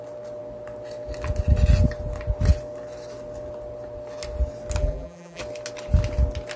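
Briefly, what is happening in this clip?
Sheet of origami paper being folded and creased by hand: scattered soft crackles and clicks.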